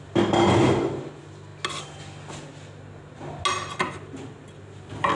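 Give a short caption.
Metal spoon scraping and clinking against a small steel saucepan as butter is worked into starch, in irregular strokes, a few of them ringing briefly.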